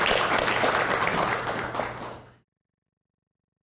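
Audience applauding, many overlapping claps, fading and then cutting off abruptly about two and a half seconds in.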